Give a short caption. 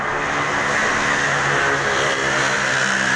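Electric metro train's traction motor whine gliding up and down in pitch in repeated sweeps as it pulls out of the station.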